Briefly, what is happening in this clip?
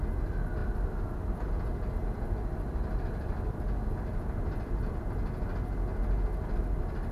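Steady low rumble of a bulk carrier under way, heaviest in the deep bass and fluttering slightly as wind works on the microphone.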